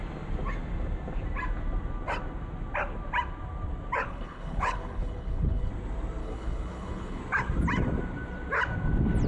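A dog barking repeatedly: about seven short, fairly high barks in the first half, then a pause and three more, over a low rush of wind.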